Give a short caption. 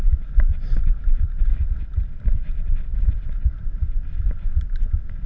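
Mountain bike ridden over slickrock and dirt singletrack: wind buffeting the microphone and tyres rolling on rock, with many sharp rattles and knocks from the bike.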